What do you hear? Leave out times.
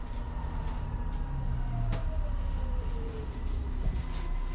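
MAN Lion's City Hybrid city bus running.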